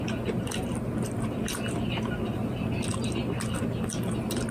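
Close-up chewing of a mouthful of broccoli, with crisp, irregular crunches and wet mouth clicks.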